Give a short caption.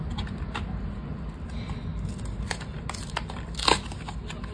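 Plastic blister pack and its card backing crackling and tearing as they are peeled apart by hand, in irregular crackles, rustles and sharp clicks.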